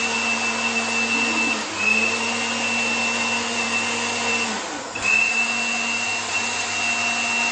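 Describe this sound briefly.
Electric countertop blender running, blending boiled corn into corn milk.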